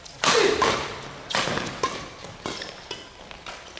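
Badminton rally in a large echoing hall: several sharp racket strikes on the shuttlecock mixed with players' footfalls on the court, the loudest about half a second in.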